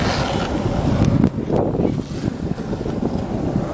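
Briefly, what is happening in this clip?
Wind buffeting the microphone while riding a skateboard, over the rumble of its wheels rolling on asphalt.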